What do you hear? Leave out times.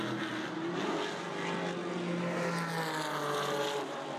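Historic race cars going past at speed on the main straight, one after another, each engine note dropping in pitch as the car passes.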